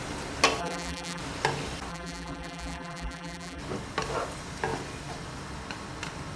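Vegetables sizzling steadily in a nonstick wok while being stir-fried, with a few sharp, irregular taps of a wooden spatula against the pan.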